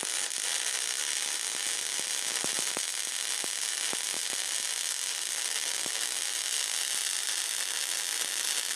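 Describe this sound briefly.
MIG welding arc from a Millermatic 350P running a square-groove butt weld on mild steel at 20 volts and 220 inches per minute wire feed.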